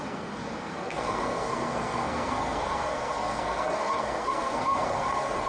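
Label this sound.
market ambience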